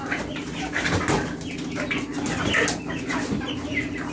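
Chickens clucking now and then, with one louder call about three seconds in, over a steady low hum.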